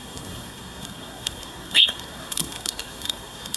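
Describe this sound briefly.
House sparrows pecking at crumbs on a truck bed close to the microphone: scattered sharp taps.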